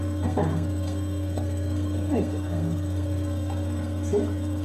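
Steady low electrical hum, with a few faint, brief sounds over it, the clearest about four seconds in.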